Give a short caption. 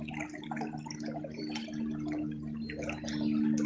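Plastic gold pan being swished through creek water: irregular sloshing and splashing.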